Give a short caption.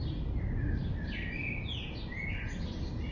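Birds chirping.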